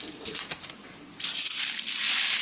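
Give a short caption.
Crinkling, rustling noise of something being handled.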